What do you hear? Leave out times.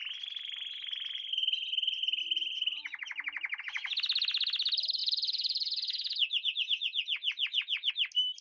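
Domestic canary singing.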